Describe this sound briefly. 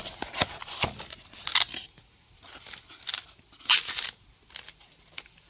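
Cardboard parts box being opened and small plastic parts bags crinkling as they are handled.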